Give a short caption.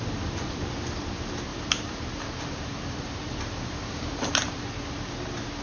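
A few faint clicks and taps of the metal parts of a Schneider Retina Xenon 50mm f/1.9 lens barrel being turned and lined up by hand.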